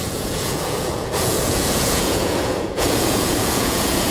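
Hot air balloon propane burner firing: a loud, steady rushing noise that jumps louder about a second in and breaks off briefly midway before going on, as the burner heats the air in the envelope to stand the balloon upright.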